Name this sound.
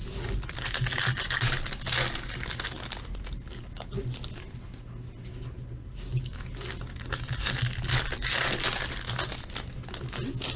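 card pack wrapper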